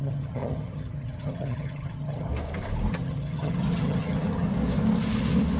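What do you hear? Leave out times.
A sailboat's inboard engine running at low speed while docking, its low rumble rising and falling as the throttle is worked.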